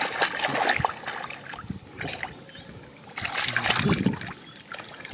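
Shallow muddy water sloshing and splashing as bare feet and hands churn through it, in irregular bursts, with a louder run of splashing about three and a half to four seconds in.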